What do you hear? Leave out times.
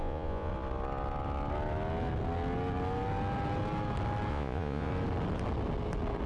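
Yamaha YZF-R1's 998 cc crossplane inline-four running under load while riding; the engine note rises steadily as the bike accelerates.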